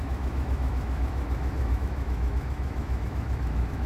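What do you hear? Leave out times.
Volkswagen Bus engine idling steadily with a low, even rumble.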